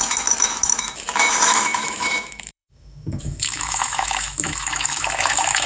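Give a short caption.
Almonds being washed by hand in a small bowl of water in a stainless-steel sink: water running and splashing, with the nuts rattling against each other and the bowl.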